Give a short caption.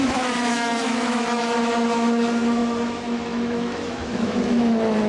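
Several racing cars' engines running loud through a corner, overlapping, their pitches rising and falling as they brake, shift down and accelerate away.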